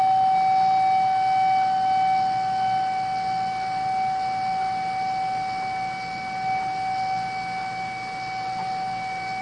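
Jinashi shakuhachi (Japanese end-blown bamboo flute) holding one long, steady note that slowly fades, in the style of zen honkyoku playing.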